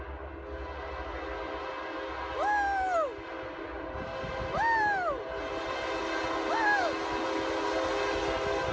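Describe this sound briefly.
Caltrain train horn held in a long blast as the train approaches and passes.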